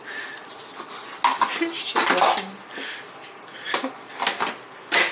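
Kitchen clatter: a handful of sharp knocks and clinks of dishes and kitchen items being handled on a counter, spaced out over a few seconds.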